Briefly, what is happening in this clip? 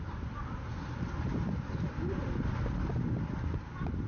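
Busy outdoor background of distant voices and wind.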